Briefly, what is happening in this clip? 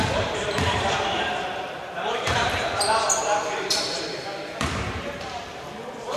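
Basketball bouncing on a hardwood court, repeated short thuds that echo in a large indoor hall, with voices calling out over them.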